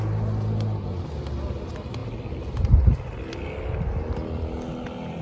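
Motorboat engine running with a steady hum, which changes about half a second in and then rises in pitch as the boat gets under way. A gust of wind buffets the microphone about two and a half seconds in.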